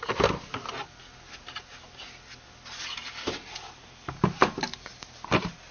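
Plastic rear housing of a benchtop oscilloscope being worked off its metal chassis by hand: scattered clicks, scrapes and rubbing, with a few sharper knocks near the end.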